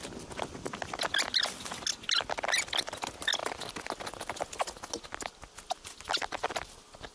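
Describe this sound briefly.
Tent fabric crackling and rustling as it is shaken out and spread on the snow, mixed with footsteps crunching in snow; the crackles come in irregular clusters with a few quieter gaps.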